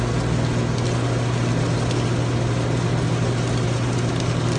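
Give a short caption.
Steady low mechanical hum over a constant background noise, unchanging throughout.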